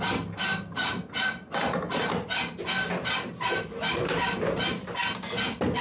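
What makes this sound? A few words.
hand filing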